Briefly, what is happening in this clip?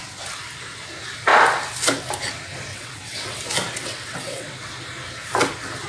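Kitchen utensils knocking and clacking against cookware.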